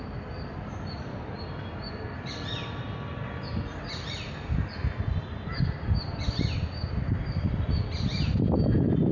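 Small birds chirping repeatedly in short high notes, with bursts of quick falling calls every second or two, over a steady low background rumble. A louder low rumble joins them near the end.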